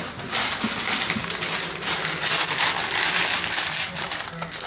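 Close rustling and crinkling with many small clicks, louder through the middle.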